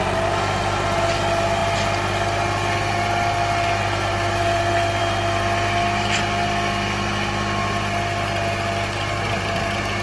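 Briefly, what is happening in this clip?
Massey Ferguson 260 tractor's diesel engine running under load, pulling a heavily loaded earth trolley.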